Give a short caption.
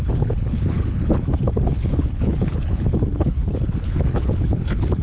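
Wind buffeting the microphone over water rushing and splashing along the hull of a small wooden sailing dinghy under way.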